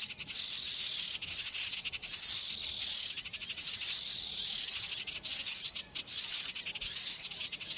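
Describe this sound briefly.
Bird-lure recording of common iora (cipoh) chattering calls mixed with sunbird (kolibri) 'cuit-cuit' chirps.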